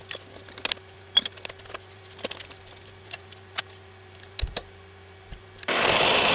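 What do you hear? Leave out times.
Scattered metallic clicks and taps as a metal workpiece is handled in a milling-machine vise, over a low steady hum.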